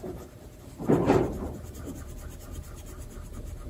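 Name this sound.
crayon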